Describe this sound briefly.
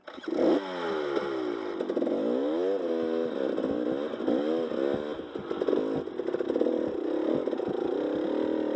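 Dirt bike engine revving up and dropping back again and again at crawling speed on a rough trail.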